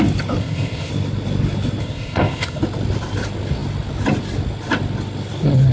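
Refrigerator compressor running with a steady low hum, with several light knocks and taps from hands handling the copper refrigerant pipes around it.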